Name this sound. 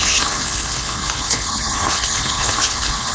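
frying fish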